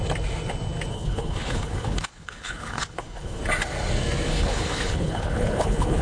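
Car driving on a snow-covered road, heard from inside the cabin: a steady low engine and tyre rumble with scattered small knocks. The sound drops out briefly a little over one and a half seconds in.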